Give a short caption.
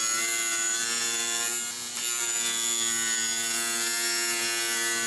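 Table saw running and ripping a salvaged wooden trim board lengthwise to width: a steady motor-and-blade hum that wavers a few times as the blade cuts through the wood.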